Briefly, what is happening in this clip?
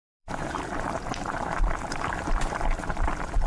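A pot of kadhi pakora, a thick yogurt and gram-flour curry, boiling hard.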